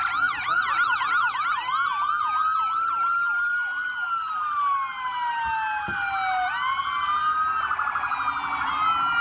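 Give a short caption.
Sirens of a convoy of police and military vehicles, several wailing at once with their rising and falling sweeps overlapping.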